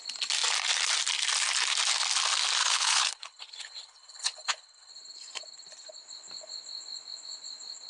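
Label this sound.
plastic bag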